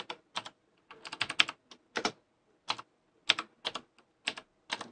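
Someone typing a short message on a computer keyboard: separate key clicks at an uneven pace, a quick run of several strokes about a second in, then single keystrokes spaced out.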